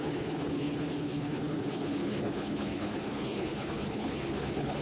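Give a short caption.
Honda H-series four-cylinder engine in an H2B-swapped Civic idling steadily.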